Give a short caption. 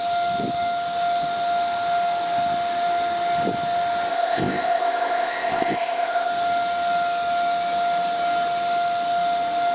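Level-crossing warning bell sounding one steady unbroken tone while a Taiwan Railways Chu-kuang express hauled by electric locomotive E234 rolls past.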